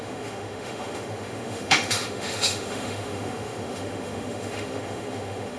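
An oven running with a steady fan hum. A quick cluster of three or four sharp clicks comes about one and a half seconds in.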